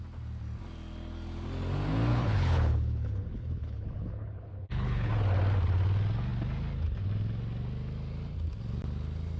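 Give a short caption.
Aprilia Tuareg 660's parallel-twin engine revving as the bike rides a gravel track.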